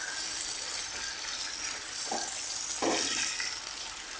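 Pork leg steaks and sliced onions sizzling steadily in hot oil in a non-stick frying pan as they are stirred with a silicone spatula.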